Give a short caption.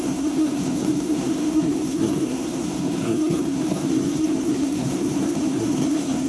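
Jet airliner engines running steadily at low power: a constant low hum with a thin high whine above it, unchanging throughout.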